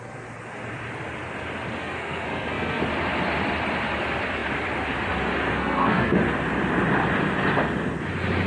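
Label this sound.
aircraft engine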